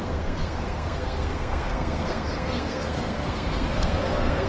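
Birds calling in a few short, high, falling chirps over a steady low rumble and outdoor background noise.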